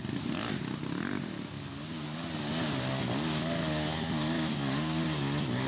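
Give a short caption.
Dirt bike engines revving hard and unevenly under load, the throttle worked up and down as the bikes climb a slippery slope.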